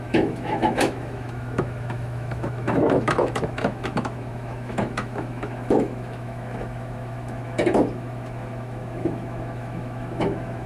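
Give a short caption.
Plastic water tubing and quick-connect fittings being handled against a portable water purifier's hard case.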